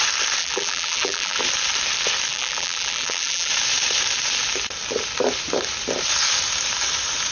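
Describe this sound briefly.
Yellow spice paste sizzling as it fries in a steel wok, stirred and scraped now and then with a wooden spatula.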